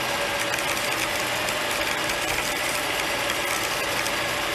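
Rollback tow truck's engine and winch running steadily as the winch cable pulls a car up the tilted bed, a steady mechanical hum with a faint whine.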